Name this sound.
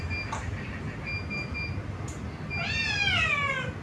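cat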